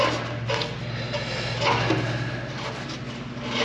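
Steel nut being spun by hand onto a rotary cutter's blade bolt to get it hand tight: a few scraping strokes as the threads turn, the loudest about two seconds in, over a steady low hum.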